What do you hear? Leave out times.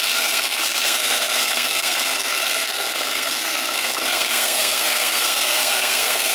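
Chopped tomatoes and shallots sizzling in hot oil in an aluminium pressure cooker, a steady hiss that starts as the tomatoes go in and keeps on.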